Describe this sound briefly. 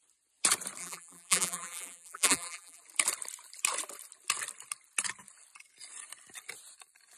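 Wooden stick jabbed and stirred in a chopped hole in lake ice, with irregular knocks on the ice and sloshing through slush and water as the hole is cleared to get water.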